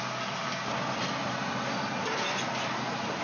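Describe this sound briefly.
Busy street-food kitchen ambience: a steady low rumble with background voices, and scattered clinks of ceramic bowls and metal utensils being handled.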